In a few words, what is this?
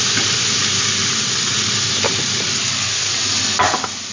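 frying food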